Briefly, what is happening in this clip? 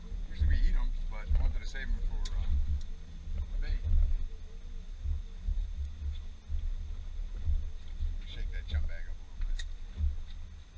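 Wind buffeting the microphone on an open boat: a gusting low rumble throughout.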